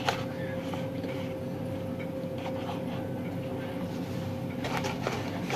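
Clicks and scrapes of a plastic straw being used to scoop and eat cornflour, with a cluster of scraping against the cardboard cornflour box near the end. A steady faint hum runs underneath.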